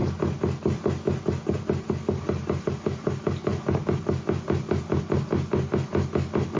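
A spoon stirring yeast into water in a small glass, tapping against the sides in a quick steady rhythm of about five strokes a second, to hydrate the yeast.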